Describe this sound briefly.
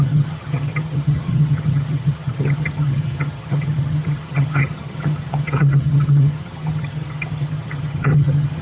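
Water sloshing around a boat, with a steady low hum and many irregular knocks and clicks.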